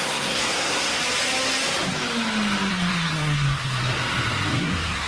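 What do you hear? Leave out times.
Mitsubishi Lancer Evolution X's turbocharged 2.0-litre four-cylinder on E85 with a Precision 5858 turbo, run on a chassis dyno. It holds a steady speed for a long stretch.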